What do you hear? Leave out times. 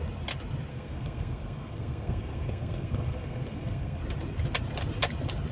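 Car's engine and tyre rumble heard from inside the cabin while driving on an unpaved gravel road.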